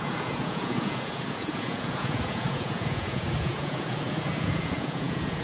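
Steady rushing noise with wind buffeting the microphone.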